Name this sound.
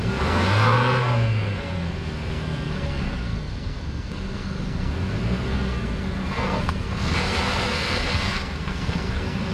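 car engine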